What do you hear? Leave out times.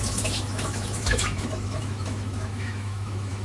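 Marinated fish steaks starting to fry in a pan.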